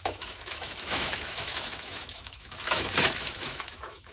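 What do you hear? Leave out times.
Plastic wrap crinkling and rustling in irregular bursts, with some tearing, as it is pulled and torn off a folded metal canopy frame.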